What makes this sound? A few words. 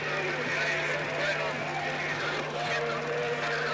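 crowd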